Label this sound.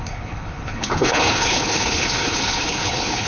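wet grinder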